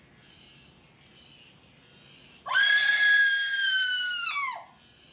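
A loud, high-pitched scream starting suddenly about two seconds in, held for about two seconds and dropping in pitch as it breaks off, as a masked figure jumps out in a haunted-house scare.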